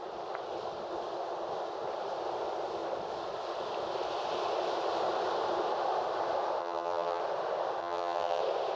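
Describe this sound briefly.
Sea surf washing onto a beach.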